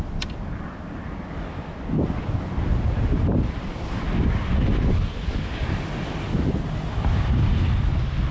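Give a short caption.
Gusty wind buffeting the microphone.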